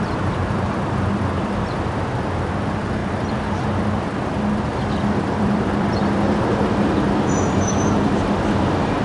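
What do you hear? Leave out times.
Steady road traffic noise, with the low hum of vehicle engines running.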